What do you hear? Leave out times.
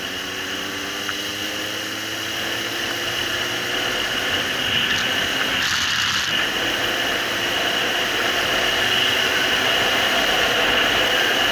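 Suzuki GSR750's inline-four engine climbing in revs as the motorcycle accelerates.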